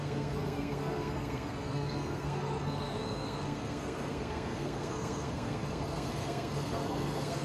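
E4 series Max double-decker Shinkansen moving along the platform: steady rolling and running noise with a continuous low hum.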